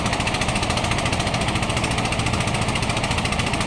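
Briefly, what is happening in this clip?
Engine-driven rice thresher running steadily at a loud, even pitch while bundles of harvested rice stalks are fed into its threshing drum.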